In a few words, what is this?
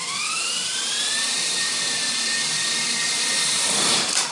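RC helicopter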